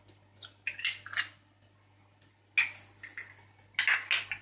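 Eggshell crackling and snapping as a raw egg is broken open by hand over a glass bowl, in three short clusters of crisp clicks.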